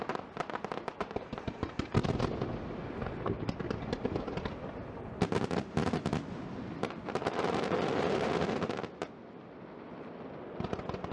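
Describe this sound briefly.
Computer-controlled starmine fireworks display: rapid volleys of shell bursts and dense crackling.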